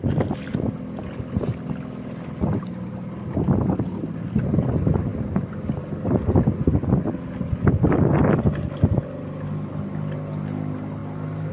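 Outboard motor of a small speedboat running steadily under way, with gusty wind buffeting the microphone; the gusts ease in the last few seconds and the engine comes through more clearly.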